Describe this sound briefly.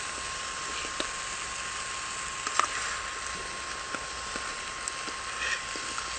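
Bacon sizzling and crackling in a titanium fry pan over a Biolite CampStove 2, with the stove's fan giving a steady thin whine.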